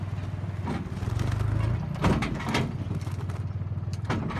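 New Holland tractor engine running steadily while working the hydraulic tipper of a trailer unloading manure, rising briefly about a second in. A few short knocks come near the middle and near the end.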